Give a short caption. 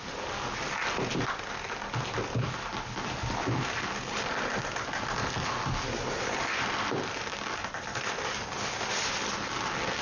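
Hands rubbing and squeezing a black leather biker jacket: a steady crinkly rustle of the leather.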